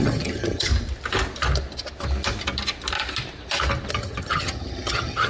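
Irregular clicks, taps and rattles of blinds and a sliding glass door being fumbled open, with low bumps from the phone being handled.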